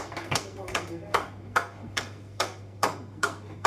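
Hands clapping a steady, even beat, about two and a half claps a second: flamenco palmas.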